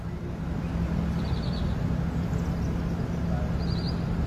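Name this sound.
motor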